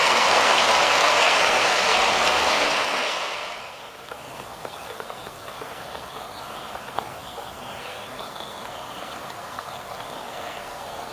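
Loaded G-scale coal hopper cars rolling past close by: a steady rolling hiss of plastic wheels on the track, which cuts off abruptly about three and a half seconds in. After that, faint outdoor background with scattered light chirps.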